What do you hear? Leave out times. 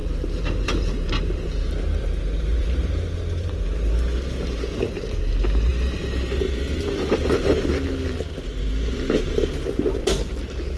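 Jeep Wrangler Rubicon engine running low and steady as it crawls over rock.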